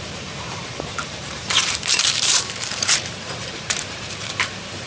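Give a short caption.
Scattered sharp metallic clinks and knocks from hand tools and steering parts being handled, in separate cut-together stretches.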